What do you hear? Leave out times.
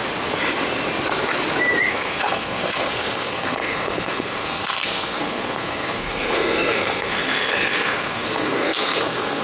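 Footsteps on a rainforest trail, soft and scattered, with three sharper knocks, over a steady high-pitched insect drone.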